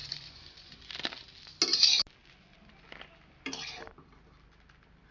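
Small fish frying in oil in a metal karahi, sizzling steadily, while a metal spatula scrapes and stirs them against the pan a few times, loudest about one and a half seconds in.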